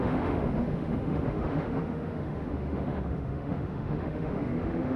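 2020 Ski-Doo Expedition Xtreme snowmobile's 850 E-TEC two-stroke engine running at trail speed under a dense, steady rush of noise. The engine pitch rises slowly near the end.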